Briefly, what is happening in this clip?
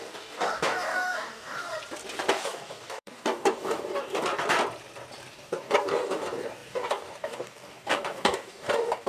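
Duck eggs clicking and knocking against each other, the plastic egg trays and a metal platter as they are picked up and set down by hand, many small clicks in quick runs.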